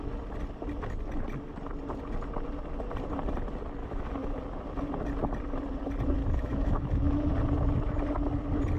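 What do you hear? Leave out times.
Electric scooter being ridden.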